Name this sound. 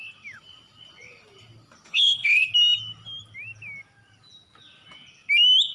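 magpie-robin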